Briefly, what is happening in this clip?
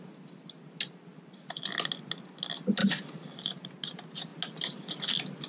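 Irregular small clicks and scrapes of a Mac Mini's perforated metal Wi-Fi shield plate being handled and lifted loose by hand against the case.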